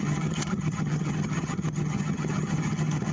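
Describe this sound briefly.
Steady wind noise and rolling rumble picked up by a bicycle-mounted camera's microphone as the bike rides along a paved trail.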